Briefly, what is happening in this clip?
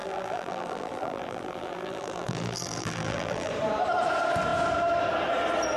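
Basketball bouncing on a hardwood gym floor during play, with repeated thuds and short high sneaker squeaks as players run the court, echoing in a large sports hall.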